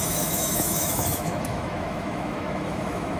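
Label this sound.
vacuum valve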